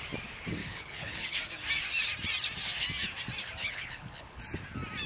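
A flock of gulls squawking, with harsh, overlapping calls that come in clusters, loudest about two seconds in and again near the end.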